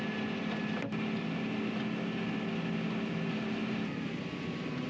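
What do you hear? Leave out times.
Tractor engine running steadily under load while pulling a grain cart beside a combine harvesting corn: a steady hum with several held tones.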